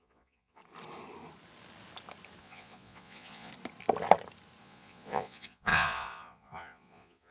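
A man drinking water from a cup in close-up, with gulping and a loud swallow about three and a half seconds in, then a breathy 'hah' exhale after the drink.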